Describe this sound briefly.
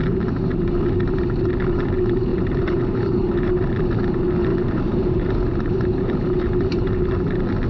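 Steady rumble of a bicycle ride with a constant hum underneath, unbroken and even in level.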